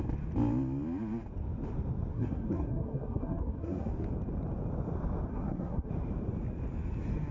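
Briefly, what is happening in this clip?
Motocross bike engine under race load, revving up and down as it rides the track, heard close up from a camera mounted on the bike.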